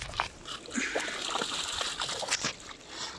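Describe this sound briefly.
Pit bulls wading and splashing through a shallow, stony river, with the river trickling over the stones. The splashes come irregularly.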